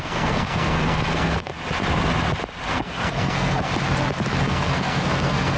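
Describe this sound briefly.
Heavy rain and floodwater making a steady hiss, with a low steady hum underneath and a few brief dips in level.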